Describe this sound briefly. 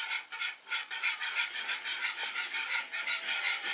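Wire whisk beating grated Parmesan into a thick cream sauce in a steel frying pan: quick, even strokes of the wires scraping and swishing against the pan.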